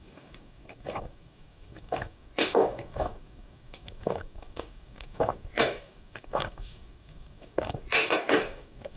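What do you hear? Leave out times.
Someone drinking water from a plastic bottle in long gulps: a string of short, irregular swallowing sounds.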